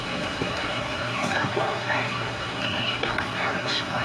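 A woman whispering softly, with a few small sharp clicks a little after three seconds in.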